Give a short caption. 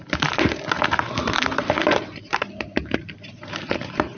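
Gym chalk blocks being crushed and crumbled by hand in a tub of loose chalk powder: irregular crunches, some sharp and loud, with softer crumbling and rustling of the powder between them.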